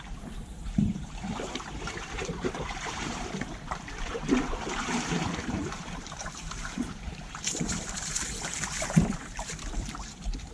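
Seawater lapping and splashing against shore rocks, with irregular splashes and knocks and a rushing hiss that swells about halfway through and again near the end.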